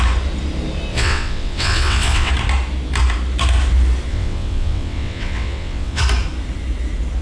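Computer keyboard typing in several short bursts of clicks, over a steady low hum.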